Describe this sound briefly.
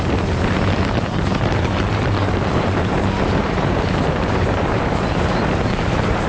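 Steady whir of a DJI Phantom 2 quadcopter's propellers, with wind rush on the microphone of the GoPro camera it carries.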